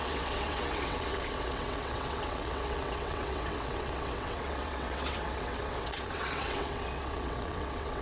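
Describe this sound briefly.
Flour-coated brinjal (eggplant) pieces frying in hot oil, a steady sizzle. A few sharp clinks of the metal slotted spoon against the pan as the pieces are turned and lifted out.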